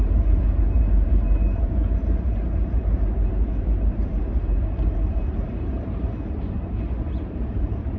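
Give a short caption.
Several Norfolk Southern diesel locomotives hauling a manifest freight train slowly: a steady deep engine rumble.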